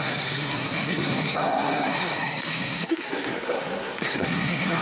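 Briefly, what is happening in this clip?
Indistinct voices in a room, with a few sharp knocks and thumps.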